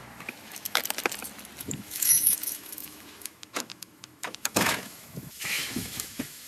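A bunch of keys jangling, with footsteps and handling clicks, and a car door shutting with a loud thump near the end.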